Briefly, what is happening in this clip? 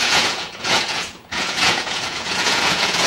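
Plastic bags rustling and crinkling as a bag of frozen curly fries is pulled from a plastic grocery bag and torn open, with the fries tipped out onto a baking tray.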